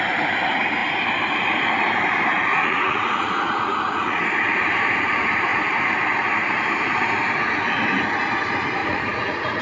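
Handheld gas-cartridge torch burning with a steady hiss, its flame heating an aluminium AC pipe joint for brazing.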